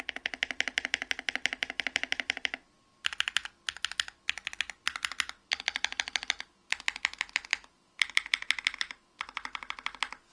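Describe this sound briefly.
GK61 60% mechanical keyboard with lubed KTT Rose linear switches.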